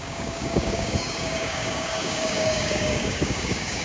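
Elizabeth Line Class 345 electric multiple unit passing through the station without stopping, its wheels knocking over the rail joints as it comes alongside. A steady high whine sounds through the middle of the pass, and the rumble grows louder as it nears.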